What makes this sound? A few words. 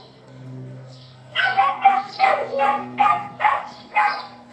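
dog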